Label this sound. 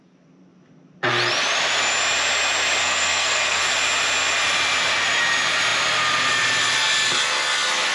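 circular saw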